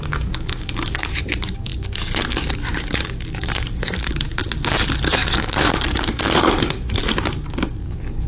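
Foil trading-card pack wrappers crinkling and tearing as they are ripped open by hand, a rapid run of crackles that is loudest about five to six seconds in and dies away shortly before the end.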